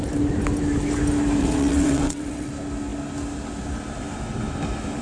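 Outboard engine of a fire-service boat running at speed, a steady drone over a low rumble of wind on the microphone. The drone drops in level a little over two seconds in.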